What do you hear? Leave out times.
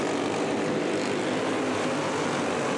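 Several racing karts' small engines running hard around a dirt oval, making a continuous high-revving drone that rises and falls slightly as karts pass.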